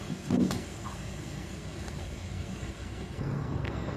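A large pot of water at a rolling boil on a stove, giving a faint, steady hiss of bubbling, with one short, louder sound about half a second in.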